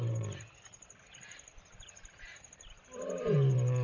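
A lion roaring in low, drawn-out calls, one dying away about half a second in and another starting about three seconds in, over a steady high insect trill.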